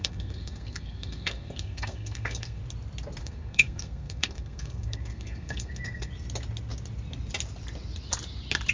Soviet missile silo Viimsi, water drips
water drips from the roof of a former Soviet bunker in Viimsi near Tallinn
Harjumaa, Estonia, 17 May 2010, 21:04